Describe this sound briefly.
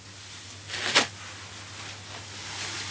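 Nylon webbing strap being pulled and slid through a plastic side-release backpack buckle, a zip-like rustle, with a few sharp plastic clicks as the buckle is handled.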